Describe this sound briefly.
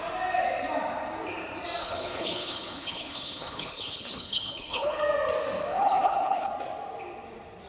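Badminton doubles rallies: sharp racket strikes on the shuttlecock and players' footwork on the court, under shouting voices that echo in a large hall.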